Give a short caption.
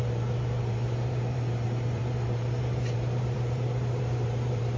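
Steady low machine hum of commercial kitchen equipment throughout.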